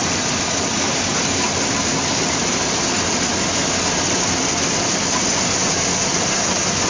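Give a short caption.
Kubota DC-95GM rice combine harvester running steadily as it harvests: a constant engine hum under a dense mechanical rush.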